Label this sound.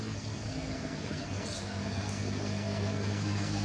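engine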